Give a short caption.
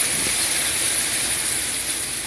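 A hail shower.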